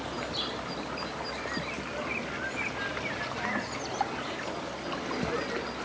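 Outdoor canal-side ambience: small birds chirping over a steady low background rumble, with a brighter hiss coming in near the end.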